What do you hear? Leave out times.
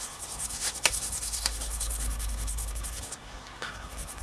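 Tissue rubbing and scrubbing old dried thermal paste off a laptop's copper heatsink contact plates.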